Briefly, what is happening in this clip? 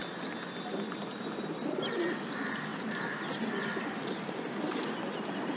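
Rock pigeons cooing over and over while they feed, with scattered sharp knocks and flutters among the flock.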